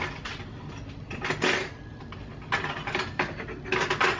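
Kitchen utensils and dishes clinking and clattering against each other in several short bursts, the busiest run about four seconds in.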